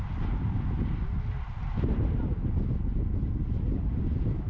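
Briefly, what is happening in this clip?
Wind buffeting the microphone of an action camera on a moving road bike: a loud, steady low rumble.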